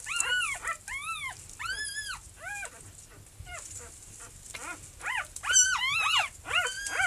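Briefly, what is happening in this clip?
Newborn puppies crying: many short high-pitched squeaks, each rising and falling in pitch.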